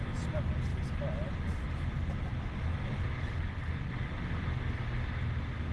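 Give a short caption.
BMW 530d's straight-six turbodiesel heard from inside the cabin while driven hard, a steady low drone with road and tyre noise, its pitch climbing and falling with the revs.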